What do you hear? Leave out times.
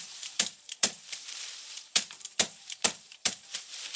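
Machete chopping bundles of fresh grass against a wooden block on the floor.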